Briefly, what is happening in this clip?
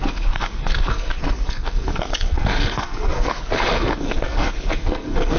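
Biting and chewing a crisp-shelled, watermelon-shaped dessert: a dense, continuous run of crackly crunching clicks.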